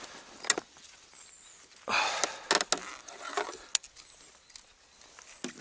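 Handling noise on a float tube: several sharp knocks and clicks of rod and gear against a plastic tackle box, with a short rustling, splashy burst about two seconds in.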